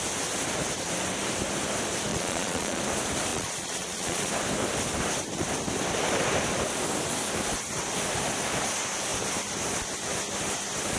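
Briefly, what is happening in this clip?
A Polaris Rush Pro-R snowmobile's two-stroke engine running at a steady cruising speed, mostly buried under a continuous rush of wind on the microphone.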